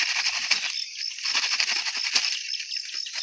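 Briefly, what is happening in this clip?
Dry palm fronds rustling and crackling as they are pushed and arranged by hand, with a steady chorus of insects chirping throughout.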